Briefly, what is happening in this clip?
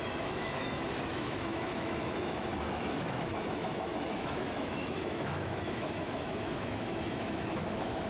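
Freight train of autorack cars rolling past at speed, a steady loud rumble and rattle of wheels on rail with high, steady squealing tones from the wheels running through it.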